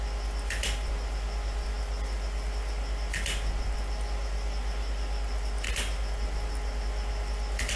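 Computer mouse button clicked four times, each a quick press-and-release double click, about every two to two and a half seconds, picking points for lines in AutoCAD. Under it runs a faint steady hum with a pulsing high tone.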